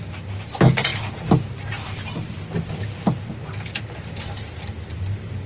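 A handful of light clicks and knocks from hands and a pencil handling a white interior door and its lever handle while marking out a lock position, the loudest about half a second in. The footage is played back sped up.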